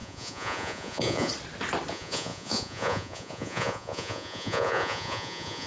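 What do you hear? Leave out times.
Cutlery and serving spoon clinking and scraping against plates and a metal pot as rice and food are served at the table: scattered light knocks and clinks.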